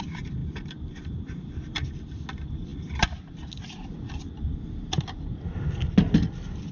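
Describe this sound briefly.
Light, scattered clicks and scrapes of a plastic weatherproof outlet cover and box being handled and opened, with a few sharper snaps.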